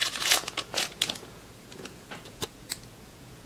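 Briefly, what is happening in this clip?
Foil Yu-Gi-Oh Magic Ruler booster pack wrapper crinkling as it is torn open and handled.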